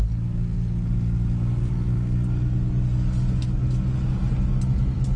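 A motor vehicle engine running with a steady hum over a low rumble. Its pitch rises briefly just after the start, then holds level.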